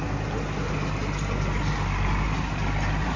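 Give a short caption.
Komatsu D20P crawler dozer's diesel engine running steadily as it works soil.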